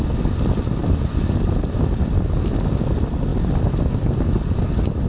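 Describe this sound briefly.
Steady low wind rumble buffeting the microphone of a camera carried on a moving bicycle, with a few faint clicks.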